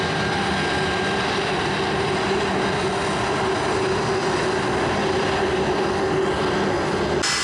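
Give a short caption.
Blackburn Buccaneer's twin Rolls-Royce Spey turbofan engines running as the jet taxis.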